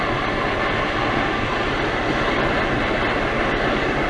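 Gas torch flame burning with a steady hiss, preheating a steel part before welding.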